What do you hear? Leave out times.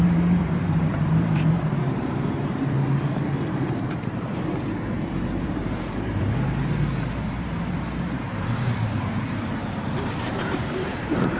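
Motor and propeller of a radio-controlled paramotor (an Oxy 1.0 single-skin paraglider wing) in flight: a steady high whine that wavers in pitch, over a low rumble.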